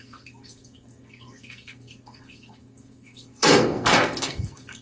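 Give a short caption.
Top-loading washing machine.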